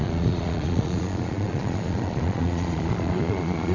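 Steady roadside traffic noise with a low vehicle engine rumble.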